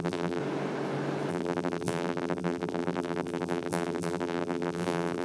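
Steady mechanical hum of a household appliance, with a few faint scratches and clicks as a double yellow-headed Amazon parrot grips and climbs a plastic hoop and cardboard toy.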